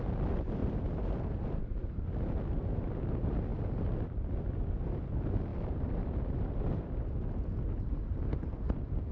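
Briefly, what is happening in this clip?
Wind buffeting a helmet-mounted GoPro microphone while a Santa Cruz Bronson mountain bike rides a trail at speed, with tyres rumbling and the bike clattering over rough ground.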